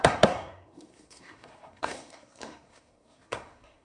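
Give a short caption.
A hammer tapping a hand tool set into the cut line of a CNC-cut PVC sheet, knocking the cut shapes free, in quick runs of sharp taps, the first about six strikes in a row. Between the runs, loose PVC pieces knock and clatter as they are lifted out.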